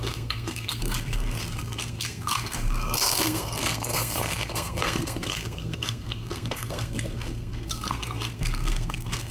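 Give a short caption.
Close-miked eating of pani puri.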